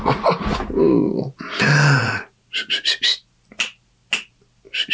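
A loud, drawn-out voice-like sound that slides in pitch, then a run of sharp finger snaps, some in quick groups, about half a second apart.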